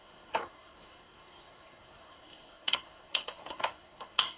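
Metal teaspoon and small glass salt jar clinking: a single click about half a second in, then a quick irregular run of clicks and taps from about three seconds in.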